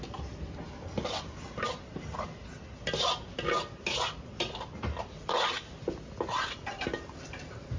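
Kitchen clatter: metal spoons and utensils clinking and scraping against porcelain plates and pans in irregular clanks.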